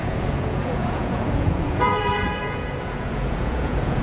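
A vehicle horn sounds once halfway through, a steady tone lasting about a second, over the steady noise of street traffic.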